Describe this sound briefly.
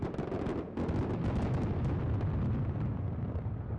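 Fireworks finale.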